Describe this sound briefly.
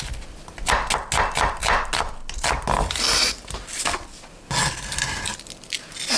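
A knife slicing an onion on a wooden cutting board. A few scattered clicks come first.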